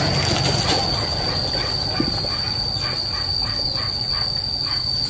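Small motorbike engine passing close by and fading away, over a steady high-pitched tone. The sound cuts off suddenly near the end.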